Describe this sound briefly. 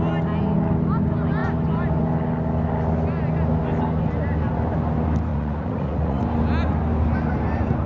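A steady engine-like drone holding one pitch throughout, with voices and shouts over it.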